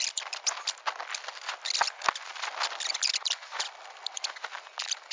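Tiny ratchet clicking faintly in quick, uneven runs as it turns the Allen bolts that hold the car radio in the dash.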